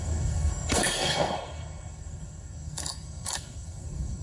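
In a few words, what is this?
rifle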